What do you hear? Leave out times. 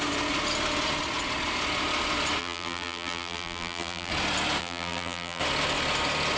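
Caterpillar 7.2-litre inline-six diesel of a Ford F650 truck idling steadily.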